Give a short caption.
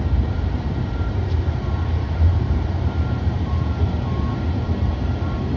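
Heavy race-car transporter trucks with diesel engines running, a truck's reversing alarm beeping steadily.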